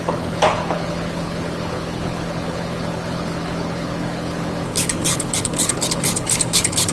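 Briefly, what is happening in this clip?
Hand tools working on a truck's engine and exhaust during reassembly.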